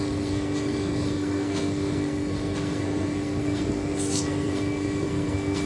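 A steady low hum and hiss of background noise, with a few faint ticks as glass seed beads and a needle are handled, the clearest about four seconds in.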